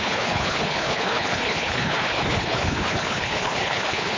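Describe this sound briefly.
Heavy tropical downpour: a steady, loud hiss of rain.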